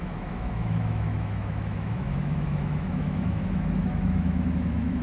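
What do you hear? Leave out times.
Steady low hum of a vehicle engine running at idle, its pitch shifting slightly a couple of times, over a broad background rush.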